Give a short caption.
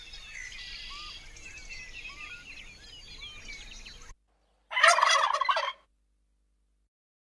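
Outdoor chorus of small chirps and calls.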